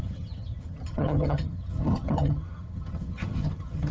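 Household things knocking and clattering as they are handled: a sharp clatter about a second in, then a few more knocks a second later.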